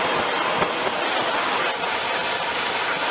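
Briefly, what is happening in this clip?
Oxy-fuel gas torch flame hissing steadily as it heats a high-strength steel part, preheating it for welding.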